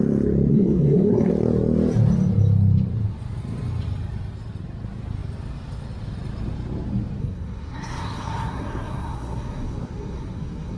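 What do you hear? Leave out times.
Motorbike engine revving up and easing off again and again in slow stop-and-go traffic.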